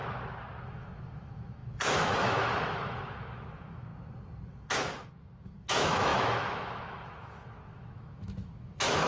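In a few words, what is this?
gunshot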